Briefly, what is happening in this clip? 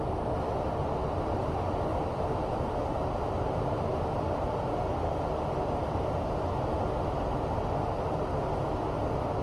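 Wood lathe spinning a resin-cast blank at a steady speed, an even continuous whir with no changes, while sandpaper is held by hand against the turning resin.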